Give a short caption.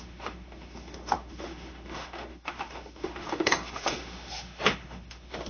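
A cardboard product box being handled and opened by hand: irregular scraping and rustling of the cardboard with scattered light knocks and clicks.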